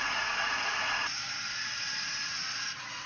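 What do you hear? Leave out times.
Lego Technic electric motor and plastic gear train running.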